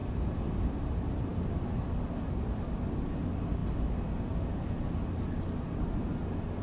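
Steady low rumble of distant road traffic in a residential neighbourhood, with a few faint high ticks about three and a half to five and a half seconds in.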